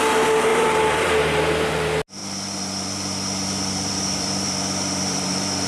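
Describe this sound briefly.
Heavy diesel truck engines labouring up a steep grade, one growing steadily louder as it comes close.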